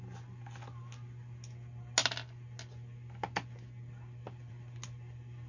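Handling noise on a wooden workbench: scattered clicks and knocks from a screwdriver and the plastic body of a corded drill. About two seconds in, a loud metallic clatter with a short ring comes as the screwdriver is put down, followed by two quick knocks as the drill is gripped. A steady low hum runs underneath.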